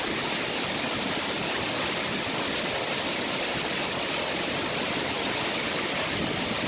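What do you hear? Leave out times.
Asenema Waterfall, a tall, narrow fall of water, pouring steadily: an unbroken rushing hiss of falling water.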